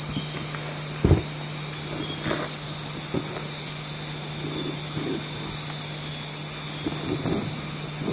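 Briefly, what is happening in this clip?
Steady, unbroken high-pitched chorus of tropical insects trilling together in a Guianan marsh, with a low steady hum underneath and a few faint knocks.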